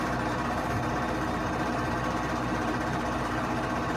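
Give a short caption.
Keystone K-502 8mm movie projector running steadily, its motor and film-advance mechanism making a fast, even mechanical clatter as the film runs through.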